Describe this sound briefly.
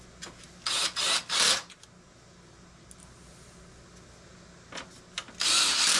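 Ryobi cordless drill/driver running in two short bursts, driving screws into the plastic housing of a dehumidifier being put back together, with a few light clicks before the first burst.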